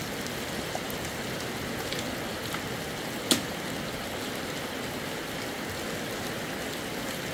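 Light rain falling: a steady soft hiss with scattered faint ticks, and one sharper click a little over three seconds in.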